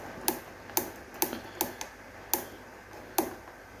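Tactile push buttons on a Dometic Waeco CFX fridge's display circuit board clicking as they are pressed, about seven faint clicks at roughly two a second. The buttons had been sticking and were just sprayed with a little WD-40; they are getting better but still stick a little.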